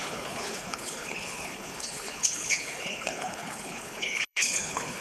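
Table tennis balls clicking off bats and tables in a large hall with several matches in play, over a background of distant voices. The sound cuts out completely for a split second near the end.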